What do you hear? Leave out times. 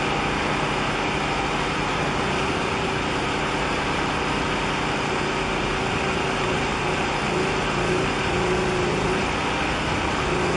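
Steady engine drone with a low hum of several tones, from a large container ship passing close offshore.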